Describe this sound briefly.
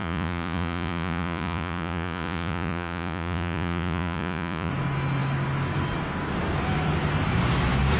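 Steady background noise.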